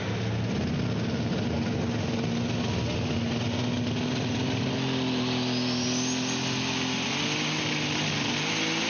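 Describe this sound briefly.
Turbocharged diesel engines of light super stock pulling tractors running at full power under load.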